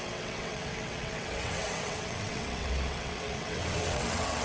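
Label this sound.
engine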